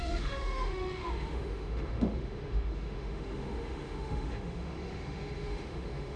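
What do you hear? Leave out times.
Electric forklift's motor whining.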